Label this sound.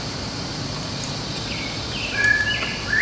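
bicycle pedal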